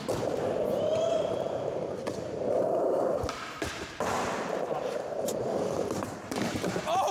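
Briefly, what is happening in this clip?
Skateboard wheels rolling over wooden ramps and a smooth floor, broken by repeated sharp clacks of the tail popping and the board landing.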